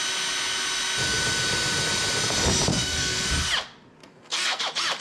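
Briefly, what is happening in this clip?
Cordless drill with a 3/16-inch bit boring through a boat's fiberglass deck.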